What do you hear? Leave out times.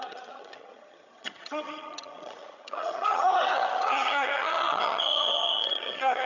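Players and a coach shouting across a youth indoor football match in a large air-dome hall.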